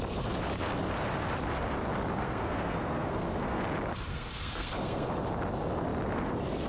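Heavy wind buffeting on a GoPro's own microphone on a motorcycle riding at speed in the rain, with the bike's engine running underneath. The buffeting eases briefly about three and a half seconds in.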